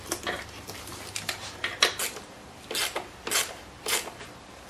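Scattered sharp clicks and knocks, about six of them, from hands and a screwdriver working on the plastic intake boot, its hose clamp and the throttle body of an E36 M3's engine.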